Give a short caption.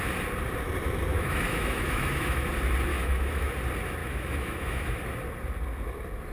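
Wind rushing and buffeting over the microphone into a strong headwind, over the steady roll of longboard wheels on asphalt.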